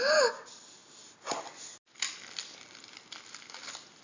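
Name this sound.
packaging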